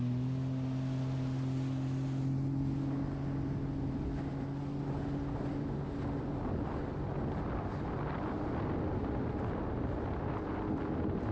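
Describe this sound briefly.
Sea-Doo Fish Pro personal watercraft engine accelerating hard.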